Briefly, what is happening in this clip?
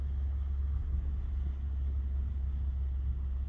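Car engine and road noise heard from inside the cabin while driving: a steady low drone.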